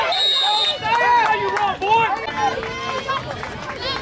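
Several voices calling and shouting over one another, with no clear words. About half a second in, a short referee's whistle blast sounds as the tackle ends the play.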